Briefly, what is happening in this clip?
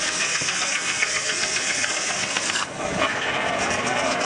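Antique belt-driven circular sawmill. The big saw blade hums as it spins.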